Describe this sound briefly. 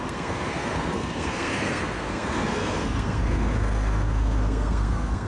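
Outdoor street ambience beside a city road: a steady wash of passing traffic and wind noise.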